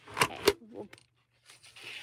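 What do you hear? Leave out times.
Handling noise on a craft table.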